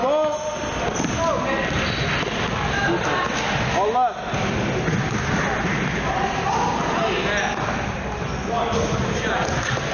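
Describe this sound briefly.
Basketball dribbling and bouncing on a hardwood gym floor during a game, with players and spectators talking.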